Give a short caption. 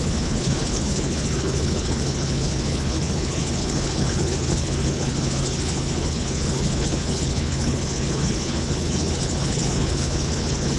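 Helicopter in flight, heard from inside the cabin: a loud, steady drone of engine and rotor with a low hum.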